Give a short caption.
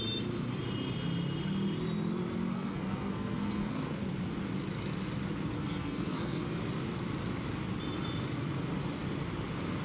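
Dense motorcycle traffic at a railway level crossing: many small engines idling and pulling away, with car and truck engines mixed in, in a steady din of traffic.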